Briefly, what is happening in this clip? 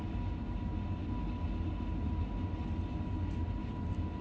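Passenger train running along the track, heard from the driver's cab.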